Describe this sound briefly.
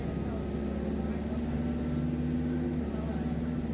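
Diesel single-deck bus heard from inside the saloon while moving.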